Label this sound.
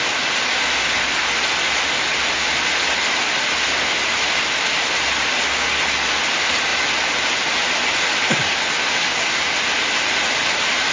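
background hiss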